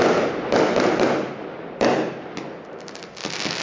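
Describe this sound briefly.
Black Cat Chimera 55-shot firework cake firing: rapid volleys of sharp bangs.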